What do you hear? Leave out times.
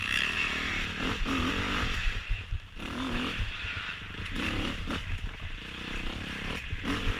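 Dirt bike engine revving up and down again and again as it is ridden hard along a rough wooded trail, under constant knocking and clatter from the jolts over the ground.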